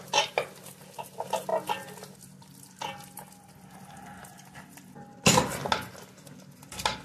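A wooden spoon stirring and knocking in an aluminium pan of sauce while meat broth is poured in from a metal pot, with pots clinking against each other. A loud metal clank comes about five and a half seconds in, and more knocks about seven seconds in.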